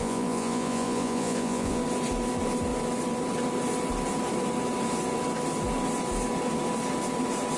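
Screw air compressor running loaded with its cooling fan on, building pressure: a loud, steady mechanical drone with a held hum in it.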